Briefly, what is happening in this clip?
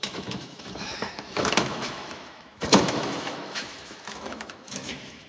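Plastic under-engine skid plate being worked free and pulled down: a series of sharp clacks and thunks of plastic.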